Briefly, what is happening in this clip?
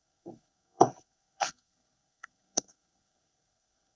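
Computer mouse clicking.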